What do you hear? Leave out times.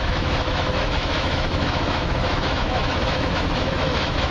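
Outdoor street noise.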